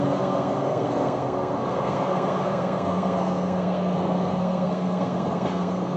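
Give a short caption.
Simulated diesel railcar engine sound for an HO-scale model railcar, running steadily as the railcar pulls away.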